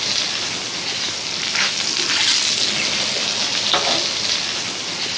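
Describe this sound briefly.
Sausages and meat sizzling on a gas barbecue hotplate: a steady frying hiss.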